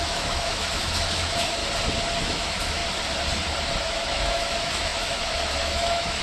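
Sydney light-rail tram running slowly as it arrives at a station: a steady rumble with a thin, continuous whine over it.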